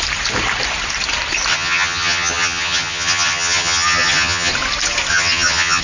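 Belgian Malinois puppies eating kibble together from one bowl: faint quick wet smacking, lapping and crunching clicks, with a run of short high chirps, about three a second, near the end.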